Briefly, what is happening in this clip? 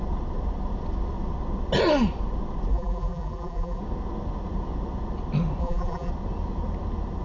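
Steady low engine and road rumble inside a car crawling in city traffic.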